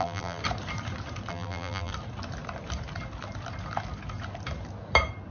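A silicone-coated balloon whisk beats eggs, sugar and liquids in a glass bowl, a fast irregular run of light clicks and sloshing, to dissolve the sugar into the eggs. One sharper knock comes near the end as the whisking stops.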